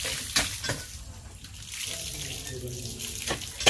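Water trickling and splashing, with two sharp knocks, one about half a second in and one near the end.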